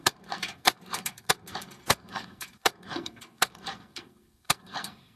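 .22 rifle firing a quick string of shots, the loudest about two a second, with fainter cracks between.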